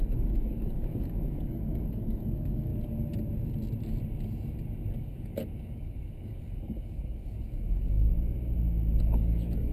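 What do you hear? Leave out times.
Car driving on town roads, heard from inside the cabin: a steady low rumble of engine and tyre noise.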